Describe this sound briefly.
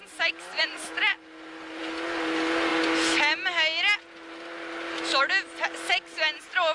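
Rally car engine heard from inside the cabin, pulling hard with its pitch slowly climbing through each gear.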